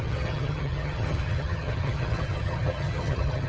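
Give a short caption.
Empty coal hopper cars of a freight train rolling through a grade crossing: a steady low rumble of wheels on the rails.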